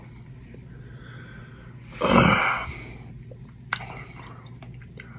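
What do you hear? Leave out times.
A man's heavy breathing, sniffs and mouth sounds as he endures the burn of a superhot chocolate Primotalii pepper.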